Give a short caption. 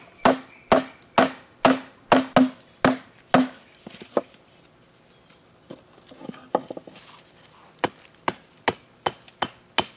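A hand-held blade chopping a wooden stick.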